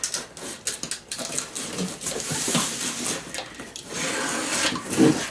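Box cutter slicing through packing tape on a cardboard box: a run of short, scratchy strokes and crackles as the blade drags along the seam, the loudest coming near the end.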